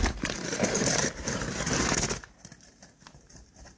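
Rustling, crackling noise with a low rumble for about two and a half seconds, then it stops and all is nearly quiet.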